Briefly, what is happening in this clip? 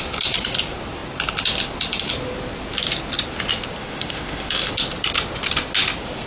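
Typing on a computer keyboard: a run of separate key clicks with short pauses, as a username and password are typed.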